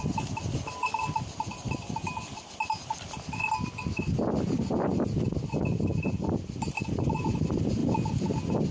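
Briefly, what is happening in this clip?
A small metal bell on a goat jangling irregularly as a group of goats feed and jostle close by, with short scuffing and knocking noises among them.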